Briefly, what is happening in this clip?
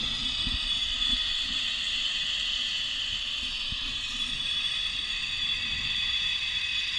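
Zipline trolley pulleys running along the steel cable with a steady high whine, over gusty wind buffeting the camera's microphone.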